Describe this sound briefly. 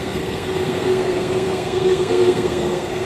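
JR Central 313 series electric multiple unit passing close by.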